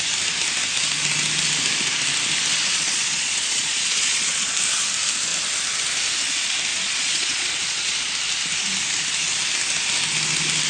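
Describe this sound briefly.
KATO N-gauge JR 211 series model train running around a track loop: a steady rolling hiss of the wheels and motor.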